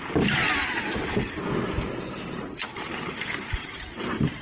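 A cast with a fishing rod and casting reel: a rush as the rod swings, and the reel spool whirring down in pitch as the crankbait flies out. A single sharp click near three seconds as the reel is engaged, then the reel being cranked to bring the lure back.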